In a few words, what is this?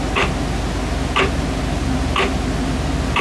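wall clock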